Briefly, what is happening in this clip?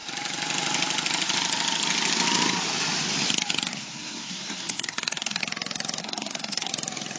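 Straight-piped racing lawn mower engine running as the mower drives along the road.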